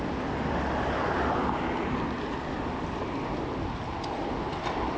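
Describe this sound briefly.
Steady street traffic and riding noise, picked up by an action camera's microphone on a moving bicycle's handlebar.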